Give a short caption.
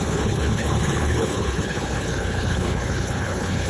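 Engines of modified off-road riding lawnmowers running steadily, their pitch rising and falling as the throttle is worked while the machines crawl over rocks.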